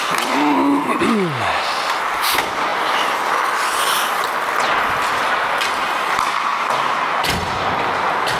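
Ice hockey play heard on the ice: a steady scraping hiss of skate blades on the ice, broken by sharp clacks of sticks, puck and boards. A short tone falls in pitch about half a second in, and the loudest knocks come about two and a half and seven and a half seconds in.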